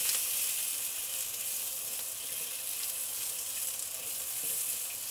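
Whole green beans searing in hot oil in a wok: a steady sizzle.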